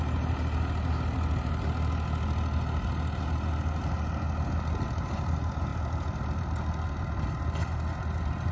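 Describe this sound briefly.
Farm tractor engine running steadily under load as it drives a rotavator tilling the soil.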